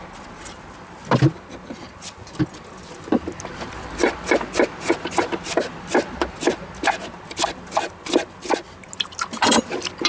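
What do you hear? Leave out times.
Kitchen knife cutting a red bell pepper into strips on a wooden chopping board.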